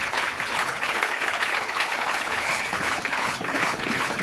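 Large audience applauding steadily: a dense, even clapping without a break.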